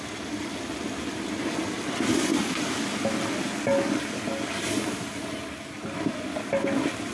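Tomatoes and beef sizzling in a stew pot while being stirred, with a steady hiss. A spoon knocks and clinks against the pot about seven times.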